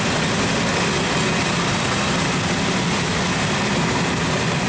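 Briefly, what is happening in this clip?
Open-sided passenger cars and a caboose rolling past on the rails, a steady rumble and rattle of wheels on track.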